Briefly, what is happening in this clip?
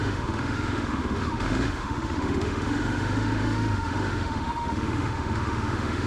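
2021 KTM 500 EXC-F's single-cylinder four-stroke engine running under way on a dirt trail, its pitch rising and falling repeatedly as the throttle is opened and closed.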